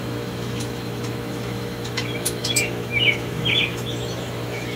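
A few faint bird chirps come through the open back door between about two and four seconds in, with a couple of light sharp clicks among them. A steady low hum runs underneath.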